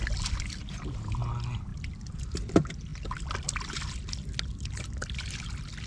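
Shallow muddy water splashing and sloshing as catfish are grabbed by hand and flap in the mud, with many small sharp splashes and slaps. One short, louder sound stands out about two and a half seconds in.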